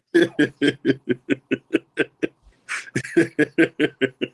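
Men laughing hard together: a rapid run of short 'ha' pulses, about four or five a second, easing briefly about halfway through and then picking up again.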